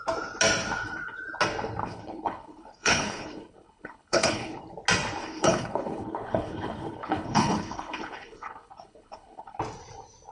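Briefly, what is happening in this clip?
Steel perforated skimmer ladle knocking and scraping against the rims of a pot and pan while part-boiled basmati rice is scooped out of boiling water and layered into the biryani.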